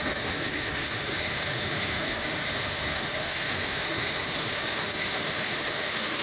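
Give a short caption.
Water being pumped into a mud-packed truck frame rail, with muddy water gushing out of the frame and splashing onto the ground below as a steady rushing hiss.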